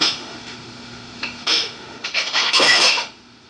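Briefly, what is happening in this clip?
Kitchen containers and utensils handled on a counter: a few separate sharp clinks and knocks.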